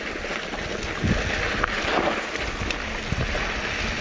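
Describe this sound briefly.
Mountain bike riding down a dry dirt singletrack: wind buffeting the microphone in uneven gusts over the hiss and crunch of the tyres on dirt and gravel, with a few faint clicks and rattles from the bike.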